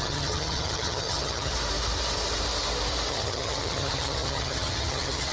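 Pet blow dryer running steadily: an even rush of blown air with a faint steady hum underneath.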